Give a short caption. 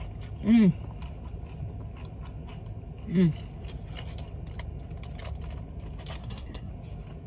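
Close-up eating sounds of a fried egg roll being chewed: small crunches and mouth clicks.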